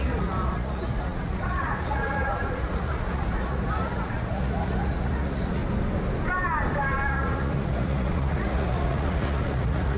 Nanyang Street, Taipei - soundwalk
soundwalk, Sony PCM D50 + Soundman OKM II
台北市 (Taipei City), 中華民國, 1 May 2013, ~18:00